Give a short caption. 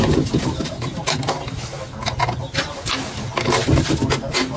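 Hand tools working at a toilet flange.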